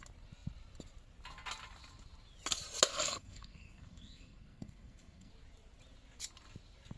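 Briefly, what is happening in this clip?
Metal spoon scraping cooked rice out of a metal pot and knocking it onto steel plates.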